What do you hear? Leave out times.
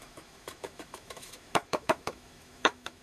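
Tub of gold embossing powder and a piece of card stock being tapped and handled while the powder is poured over the stamped card and the excess knocked off.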